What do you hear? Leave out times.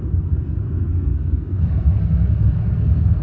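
A low, steady rumble with no distinct events.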